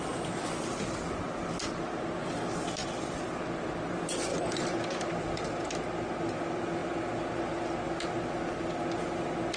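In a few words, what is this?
plastic clips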